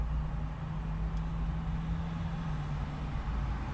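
Fairly heavy urban road traffic close by: a continuous rumble and tyre noise of passing cars and heavier vehicles. A low, steady engine hum runs under it and fades out about three and a half seconds in.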